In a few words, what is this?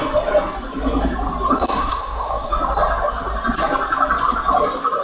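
computer mouse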